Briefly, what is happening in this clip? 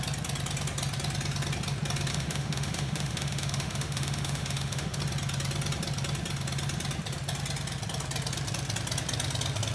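Harley-Davidson Milwaukee-Eight 114 V-twin with Vance & Hines exhaust and Screaming Eagle intake, idling steadily while it warms up after a cold start.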